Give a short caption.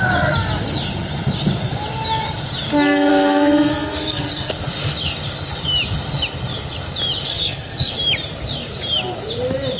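Pandanwangi passenger train's coaches passing close at speed, a loud steady rumble and clatter of wheels on rail.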